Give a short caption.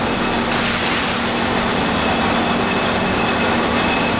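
Steady mechanical noise: a constant low hum with a few high whining tones over it and a few short clicks.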